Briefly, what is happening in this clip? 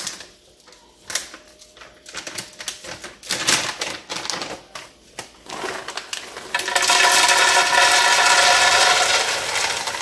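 Roasted peanuts clattering into a plastic blender pitcher as they are poured from a bag: scattered rattles and clicks.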